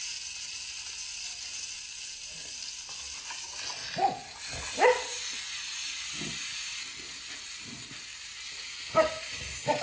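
A Labrador retriever giving a few short barks over a steady hiss: two about halfway through and another near the end. A louder noise rises in the last second.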